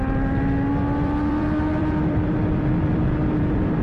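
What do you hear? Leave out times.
Inline-four sportbike engine running at high revs at highway speed, its note climbing and falling with the throttle and jumping up in pitch several times, over heavy wind and road rush.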